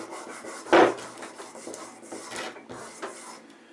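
Back-and-forth rubbing strokes of a kitchen knife being honed by hand on the guided bar of a homemade angle-guided sharpening jig, with one sharp knock about a second in.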